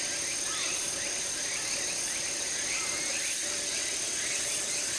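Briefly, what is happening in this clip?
Insects trilling steadily at two high pitches.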